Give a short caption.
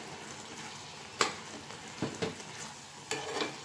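Vegetable curry simmering and bubbling in a steel pan, a steady sizzling hiss.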